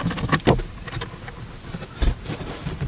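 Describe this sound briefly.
Scattered small clicks and taps of metal parts and hand tools as the screws holding the nut blocks on a CNC machine's X-carriage are undone.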